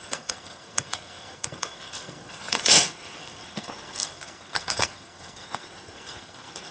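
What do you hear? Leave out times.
Handling of a K200 metal tube e-cigarette mod: scattered clicks, taps and light knocks as it is picked up, its buttons pressed and the clearomizer tank fitted.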